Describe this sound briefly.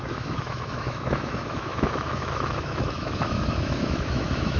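Motorcycle riding along a paved road, heard from the rider's seat as a steady rush of wind and road noise with the engine underneath.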